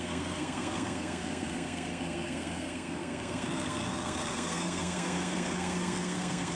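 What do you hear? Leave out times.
Kubota tractor's diesel engine running steadily as the tractor pulls its steel cage wheels through a flooded rice paddy.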